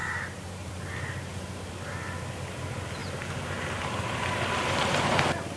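Crows cawing three times, about a second apart, over a steady low hum. A rush of noise then builds through the second half and cuts off suddenly just before the end.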